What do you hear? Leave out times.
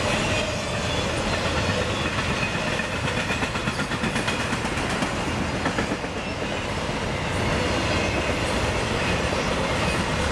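CSX double-stack intermodal train's container well cars rolling past: a steady loud noise of steel wheels on the rails, with faint high squealing tones from the wheels.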